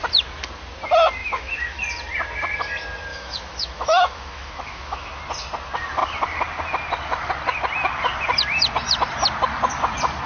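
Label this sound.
chicken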